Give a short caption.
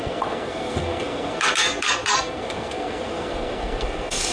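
Chopped onions frying in hot olive oil in a cast iron skillet.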